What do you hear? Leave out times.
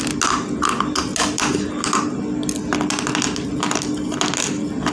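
Close-up crunching and chewing as a person bites into a hard, brittle white stick.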